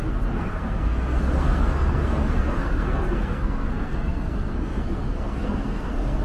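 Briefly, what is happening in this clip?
City street traffic noise.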